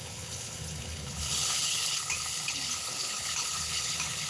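Raw sliced beef tipped into a hot pan of oil with frying garlic, onion and ginger: the sizzle jumps up about one and a half seconds in as the meat hits the oil. A spatula scrapes and taps against the pan and the bowl, with small clicks.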